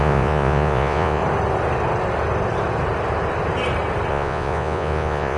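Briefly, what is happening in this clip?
A diesel passenger train running along the line and slowly fading into the distance, its low engine hum dying away under a steady rushing noise.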